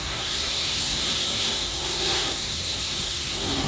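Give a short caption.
A loud steady hiss, typical of compressed air or abrasive blasting, as steel blasting grit is cleaned off a welded pallet-truck frame.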